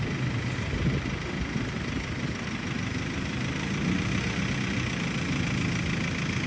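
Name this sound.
engine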